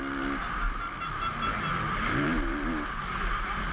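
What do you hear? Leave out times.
Motocross bike engine heard from a camera mounted on the bike, its revs rising and falling over and over as it is ridden hard around a dirt track, over a constant deep wind rumble on the microphone.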